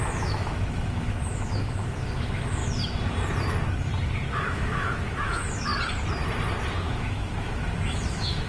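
Birds calling in woodland: repeated high whistle notes that fall in pitch, and a run of four quick caws about halfway through, over a steady low rumble.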